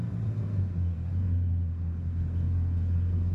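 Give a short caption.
Bugatti Chiron's quad-turbo W16 engine running low and steady as the car pulls away slowly.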